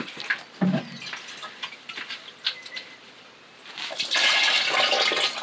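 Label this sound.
water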